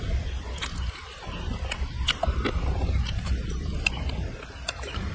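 A person biting and chewing crispy fried toad frog close to the microphone: a scatter of sharp, irregular crunches over a low rumble.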